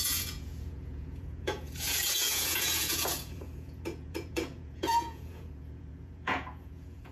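Ice cubes poured into a beverage dispenser's stainless steel cooling cylinder, rattling and clattering in two pours, the second longer, about a second and a half. A handful of separate clinks and knocks follow as the ice settles and the cylinder is handled.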